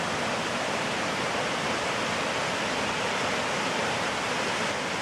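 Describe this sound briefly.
Waterfall pouring steadily: an even, unbroken rush of falling water.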